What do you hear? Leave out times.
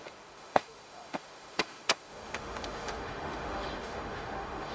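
A few scattered sharp taps.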